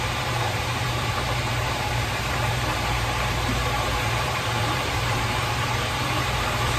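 Electric deep fryer frying a batch of tilapia fillets with its lid closed: a steady hiss over a low, even hum.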